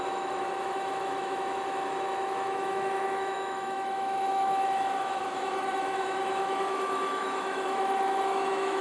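1986 Okuma & Howa NC4PS CNC lathe running its program in cycle: a steady mechanical hum with several held whining tones.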